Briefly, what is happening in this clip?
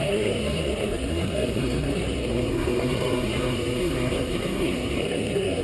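Yamaha Grizzly 700 ATV's single-cylinder engine running steadily as the machine is ridden along a dirt trail.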